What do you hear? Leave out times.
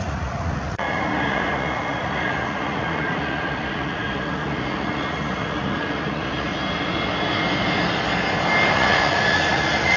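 Airbus A320-family jet airliner on final approach: a steady engine whine with several high tones that grows louder and fuller as it comes past, with a falling whistle near its loudest point.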